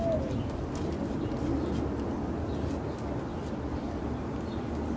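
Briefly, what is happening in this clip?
A dove cooing in a few low phrases over steady low background noise, with faint light clicks.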